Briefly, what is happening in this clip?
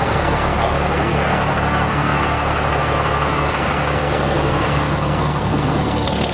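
12-valve Cummins straight-six diesel firing up.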